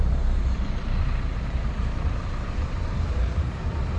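Street traffic with a heavy vehicle, such as a bus or truck, running close by: a steady low engine rumble over general road noise.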